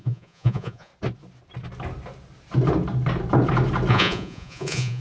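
Knocks and clatter of parts being handled during fuel-tank fitting: a few light knocks, then a louder stretch of rattling and scraping from about two and a half seconds in that fades away near the end.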